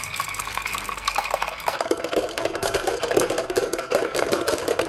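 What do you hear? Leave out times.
Many glass marbles rolling and clacking down grooved wooden wave-track slopes, a continuous busy rattle of marble on wood and marble on marble, with marbles dropping into a plastic toy dump truck bed.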